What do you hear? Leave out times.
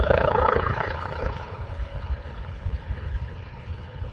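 Distant helicopter in flight coming in toward a landing.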